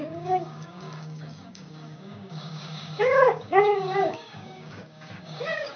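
Husky whining in short rising-and-falling cries: one at the start, two louder ones about three seconds in, and a softer one near the end. The dog is excited at being asked whether it wants to go for a ride.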